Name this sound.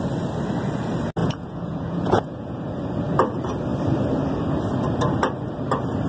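wrench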